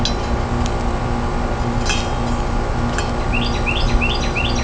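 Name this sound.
bird feeding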